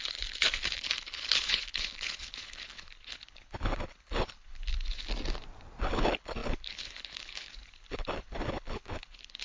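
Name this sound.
plastic wrapper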